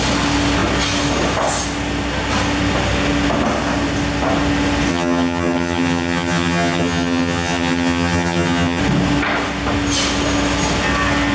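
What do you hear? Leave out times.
Automatic crosscut saw line and its infeed chain conveyor running.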